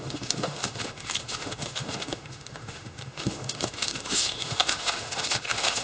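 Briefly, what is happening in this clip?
A sheet of tissue foil (tissue paper bonded to kitchen foil) crinkling and rustling faintly as it is folded and creased by hand, in an irregular stream of small crackles with brief lulls.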